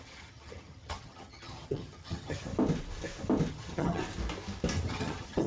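Footsteps on stairs: about six heavy, evenly paced steps, starting about two seconds in.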